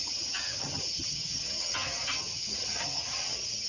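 Steady high-pitched drone of an insect chorus, with a couple of sharp clicks, one about half a second in and one a little past two seconds.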